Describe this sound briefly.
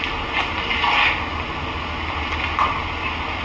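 Footsteps crunching over broken plaster and debris on a littered floor: a handful of short, irregular crunches.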